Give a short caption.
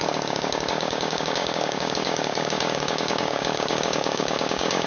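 Ice Master gas-powered ice auger's small two-stroke engine running steadily at an even speed.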